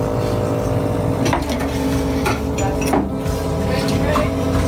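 Electric vacuum wine-bottle filler running with a steady motor hum while it fills a wine bottle. A few sharp knocks and clinks of glass bottles being handled sound over it.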